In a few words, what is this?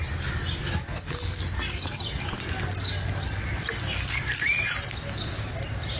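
bird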